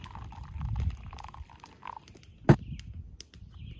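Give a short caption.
Liquid poured from a steel pot into a cloth coffee filter held over a wooden cup, trickling and dripping through.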